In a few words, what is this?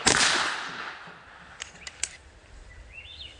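air pistol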